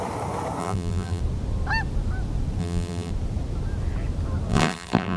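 Canada geese honking a few times overhead, then a single sharp shotgun blast about four seconds in, followed by a rush of noise near the end.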